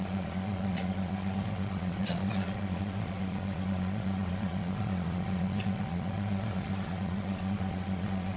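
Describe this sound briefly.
Scissors and a carving fork working the string off a tied roast on a stainless steel platter: a few sparse light clicks and scrapes, over a steady low hum.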